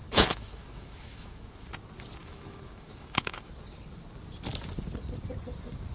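Small kindling fire catching and beginning to crackle, with dense small pops from about five seconds in. Before that, two short sharp sounds: one about half a second in, the loudest, and a quick double one about three and a half seconds in.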